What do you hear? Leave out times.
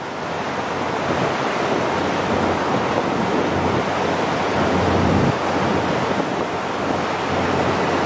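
Steady rush of wind buffeting the microphone mixed with water washing past the hull of a moving harbour ferry.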